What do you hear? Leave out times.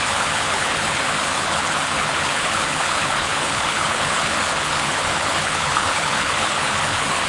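Fast river rushing over rocks, a steady rush of water.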